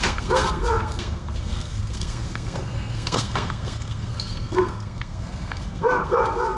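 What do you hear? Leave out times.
A dog barking in short runs of two or three barks, on and off throughout.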